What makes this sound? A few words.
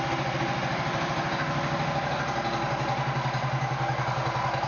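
motorcycle engine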